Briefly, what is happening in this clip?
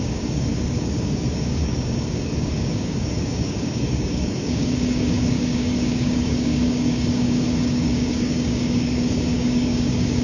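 Steady cabin drone of the ATR 72-600's Pratt & Whitney PW127M turboprops and six-blade propellers, heard from a seat beside the propeller on the landing approach.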